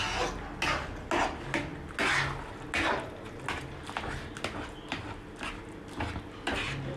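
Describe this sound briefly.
Metal spatula stirring and scraping thick pav bhaji around a metal kadai, with irregular scrapes and clinks against the pan.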